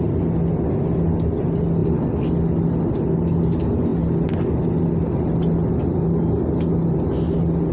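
Steady jet airliner cabin noise at a window seat beside the engine during descent: a constant rushing roar of engine and airflow with a low, even hum underneath.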